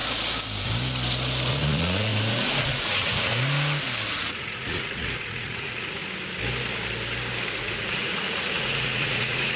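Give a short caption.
Off-road 4x4 engines revving up and down over and over while the vehicles push through mud and water.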